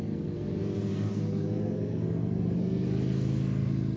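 Motorcycle engine running at fairly steady revs, just after the revs have dropped.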